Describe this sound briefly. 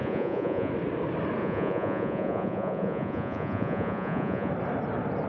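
A formation of five F/A-18 Super Hornet-type jets, each with twin F414 turbofans, passing overhead.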